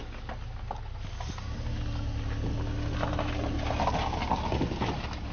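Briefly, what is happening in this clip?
Plastic kayak hull being shifted and dragged on a car roof.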